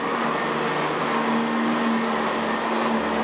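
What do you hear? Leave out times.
Sanitaire SC679J commercial upright vacuum cleaner running steadily as it is pushed over carpet, its wooden brush roll on the pile. The motor gives a steady drone with a thin high whine, and its low hum swells and fades a little over the strokes.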